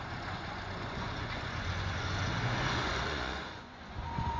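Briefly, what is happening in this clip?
Diesel engines of construction machines, a backhoe loader and a telehandler, running and revving, the engine pitch rising several times as they work. A reversing alarm beeps in short runs of a few beeps at intervals.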